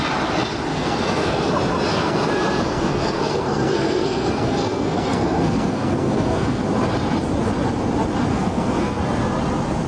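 Jet engine noise of a Eurowings Airbus A320-family airliner, with CFM56 turbofans, climbing out after takeoff. A steady, loud, deep rumble that holds level as the jet climbs away.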